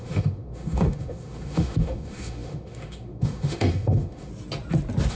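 Cardboard shipping box flaps being pulled open and folded back, giving a series of irregular knocks and scuffs of cardboard.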